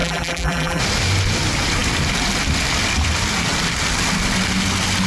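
Steady hiss and patter of water spraying and raining down from splash-pad fountains and jets.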